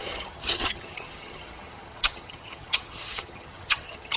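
Soft chewing of a mouthful of pilaf, with a few light clicks of a metal fork against a ceramic plate.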